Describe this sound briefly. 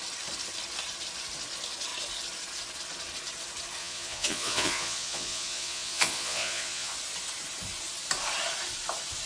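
Sliced carrots in masala sizzling in a non-stick wok as they are sautéed. A spatula stirs and scrapes through them at an irregular pace, with a few sharp clicks of the utensil against the pan.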